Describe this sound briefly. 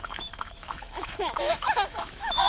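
A young child's high voice chattering in short phrases, ending in a laugh.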